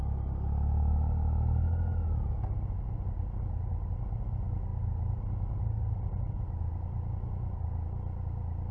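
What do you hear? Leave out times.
Motorcycle engine running at low speed in slow traffic.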